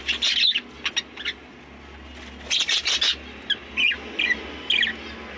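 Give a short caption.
A flock of budgerigars chattering.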